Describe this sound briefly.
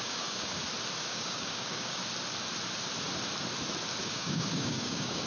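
Heavy rain falling steadily on pavement and foliage, a constant hiss.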